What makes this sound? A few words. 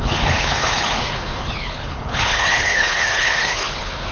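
power saw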